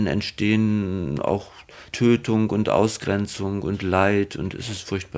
tann - ochsenbaeckerhaus
Produktion: Deutschlandradio Kultur/Norddeutscher Rundfunk 2009